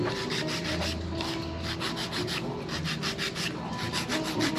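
Hand nail file rasping across a fingernail in quick, even back-and-forth strokes, several a second, as the nail is shaped.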